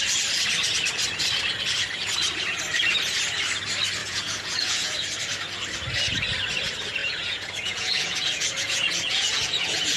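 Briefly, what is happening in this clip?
Dense, unbroken chattering and squawking of a crowded mixed roost of egrets and cormorants, many birds calling at once, with a few louder calls standing out.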